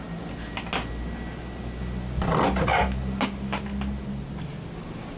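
Small metal spatula scraping and dabbing adhesive onto a corrugated fibre-cement roof tile: a few short scrapes and taps, with a cluster of them about halfway through.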